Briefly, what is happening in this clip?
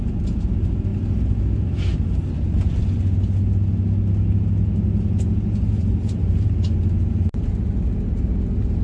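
Intercity coach cruising, heard from inside the cabin: a steady low rumble of engine and road noise, with a few faint clicks and rattles.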